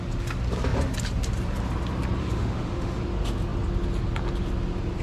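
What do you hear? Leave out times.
Putzmeister TK70 trailer concrete pump's engine running steadily, a constant drone.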